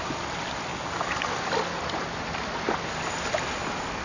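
Small waves lapping and splashing against a windsurf board in shallow sea, with a few light ticks of water and a low rumble of wind on the microphone.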